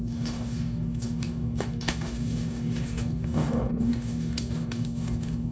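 Paper envelopes and a booklet of scratch-off cards being leafed through by hand, giving a few light clicks and rustles over a steady low hum.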